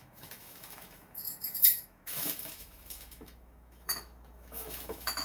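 Hard objects clinking and knocking a few times, irregularly, as items are rummaged through and moved about, some clinks ringing briefly.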